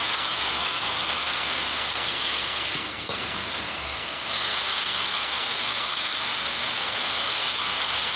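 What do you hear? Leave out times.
Steady loud hiss of a truck-mounted carpet cleaning wand spraying hot water into the carpet and sucking it back up, with a few brief breaks.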